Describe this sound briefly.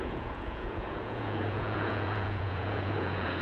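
Airbus A400M Atlas's four TP400 turboprop engines and propellers droning steadily as it flies overhead, with a strong low propeller hum under a broad rushing noise.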